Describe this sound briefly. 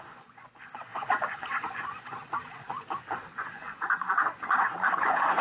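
A flock of ducks quacking, many rapid overlapping calls.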